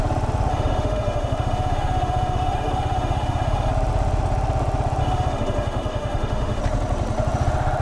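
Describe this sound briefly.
Yamaha R15's single-cylinder engine running at low speed, its note wavering as the bike creeps along.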